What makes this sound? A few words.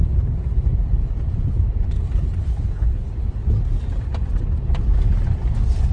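car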